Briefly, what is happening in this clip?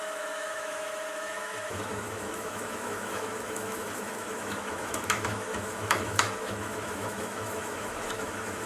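Milling machine spindle running while a drill bores a hole in a metal block.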